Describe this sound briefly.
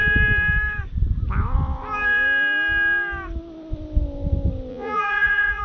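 Two stray cats yowling at each other in a fight.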